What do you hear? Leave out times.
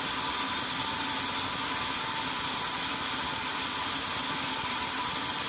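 Belt-driven band sawmill running steadily with its blade not yet in the log: an even mechanical hum with a steady high whine, no cutting sound.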